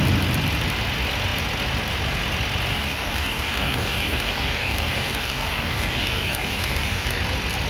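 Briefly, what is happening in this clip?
Vehicles' engines running as cars drive off a ferry across a steel pontoon, with people's voices around. Louder swells come a few times, each with sharp clanks and a short pulsing tone like a horn.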